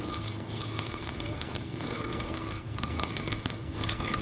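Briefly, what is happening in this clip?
Close-miked ASMR handling sounds: crinkly, scratchy rustling broken by many irregular light clicks and taps.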